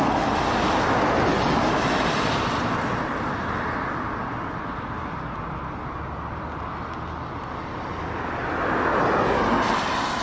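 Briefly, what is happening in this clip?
Road traffic passing on wet tarmac: several cars go by one after another, each swelling and fading with a hiss of tyres on the wet road.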